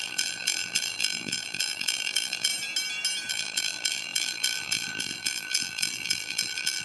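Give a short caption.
Railway level-crossing hybrid bells ringing with rapid, even strikes at a fixed pitch, sounding the warning while the crossing is closed for an approaching train.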